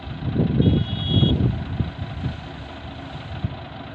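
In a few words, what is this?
tractor engine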